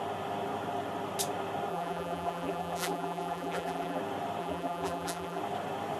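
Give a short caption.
Steady background hum from a washing machine running at full spin.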